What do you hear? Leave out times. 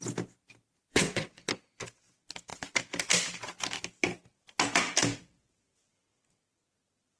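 Plastic VHS clamshell case and videocassette being handled.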